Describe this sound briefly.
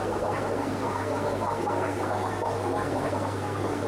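Aquarium water bubbling and gurgling without a break, over a constant low hum, the sound of the tank's aeration or filter running.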